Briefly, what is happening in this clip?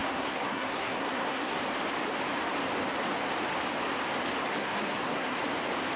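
Whitewater rapids pouring over rock ledges: a loud, steady, unbroken rush of water.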